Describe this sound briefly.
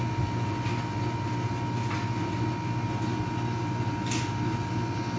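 Outdoor condensing unit of a split-type air conditioner running: the compressor and condenser fan give a steady, even hum while the unit runs under test during refrigerant charging.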